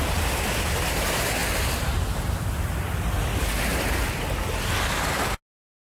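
Wind buffeting the microphone over the wash of surf on a beach, a steady rumbling noise that swells now and then. It cuts off abruptly to silence about five and a half seconds in.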